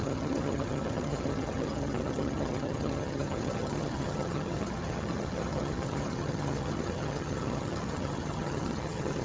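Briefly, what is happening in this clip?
A Honda Express moped's 49cc two-stroke single-cylinder engine idling steadily, warmed up, while it is run on a bench.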